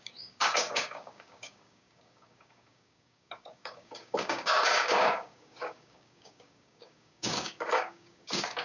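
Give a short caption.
Socket ratchet clicking in several short bursts of rapid clicks, with clinks of metal sockets, as rusted nuts are worked loose.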